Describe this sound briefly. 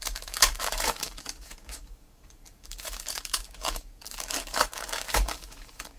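Foil wrappers of Panini Donruss Optic football card packs being torn open and crinkled, pack after pack.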